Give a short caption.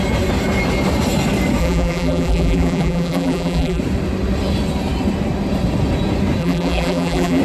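Freight cars of a passing CSX train rolling by.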